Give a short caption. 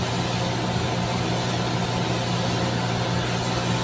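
Compressed-air paint spray gun hissing in repeated passes as paint is sprayed onto a car's front bumper, over the steady hum of the paint booth's machinery.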